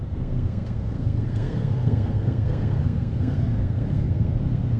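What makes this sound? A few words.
vehicle engine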